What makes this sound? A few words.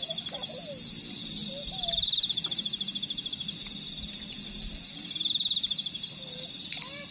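insect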